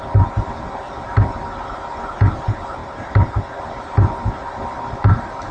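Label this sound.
computer mouse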